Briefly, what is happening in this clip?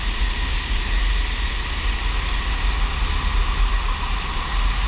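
Racing go-kart engine running hard at race pace, heard from on board the kart, its revs falling and climbing again through the corners. A steady low rumble of wind on the microphone runs underneath.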